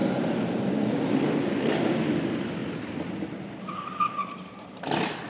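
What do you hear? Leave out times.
Car driving slowly through city streets.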